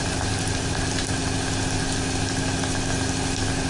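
Onions and whole spices frying gently in oil in a pressure cooker, a quiet steady sizzle with a few faint crackles, over a steady low hum.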